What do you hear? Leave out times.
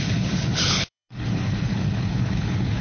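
Steady low rumble of motor vehicle traffic.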